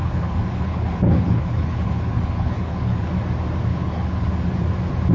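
Distant aerial firework shells bursting: one boom about a second in, then two booms in quick succession near the end, over a steady low rumble.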